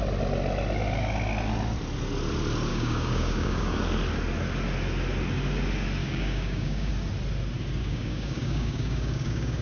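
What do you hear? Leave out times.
Motorcycle engine running steadily at low speed in slow traffic.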